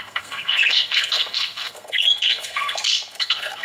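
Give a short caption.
A flock of budgerigars chattering and warbling without pause, a busy mix of rapid chirps, clicks and squawks, with a flutter of wings as a budgie flies.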